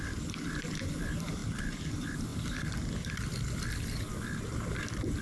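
Spinning reel being cranked to retrieve line, giving a short chirp that repeats about twice a second.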